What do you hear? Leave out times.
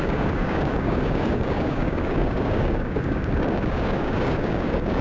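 Wind rushing over the microphone of a moving motorcycle, with engine and road noise beneath it, steady and loud.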